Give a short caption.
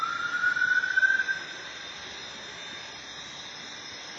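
Electric 450-size RC helicopter hovering with a steady rotor and motor noise.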